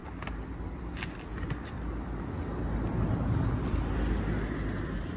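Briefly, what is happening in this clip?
A steady, high-pitched chorus of insects chirring.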